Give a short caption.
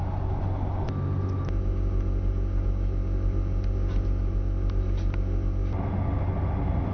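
Diesel passenger train heard from inside the carriage: steady engine and running hum with rapid clicks from the wheels on the rails.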